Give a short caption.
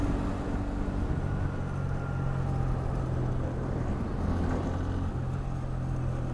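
Royal Enfield Interceptor 650's parallel-twin engine running at road speed under way, with wind rushing past the helmet-mounted camera's microphone.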